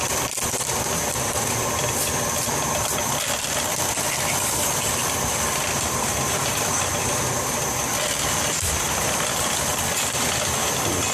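Steady low rumble and hiss, with a few light clicks and one dull knock about eight and a half seconds in.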